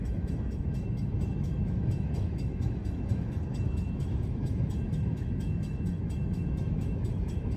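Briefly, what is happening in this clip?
Wheeling & Lake Erie freight train's open hopper cars rolling past at close range: a steady, loud rumble and rattle of steel wheels on the rails.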